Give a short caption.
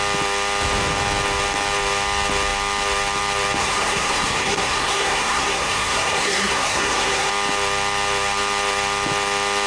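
A steady electrical hum made of many fixed tones.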